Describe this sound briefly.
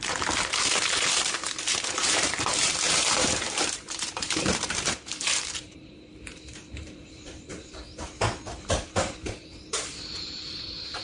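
Plastic packaging film crinkling and tearing as it is peeled off a plastic tray of mushrooms.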